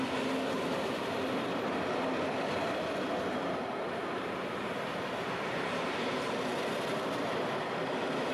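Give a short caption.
Container freight train's wagons rolling past close by at speed: a steady, loud rumble and rattle of wheels on rail.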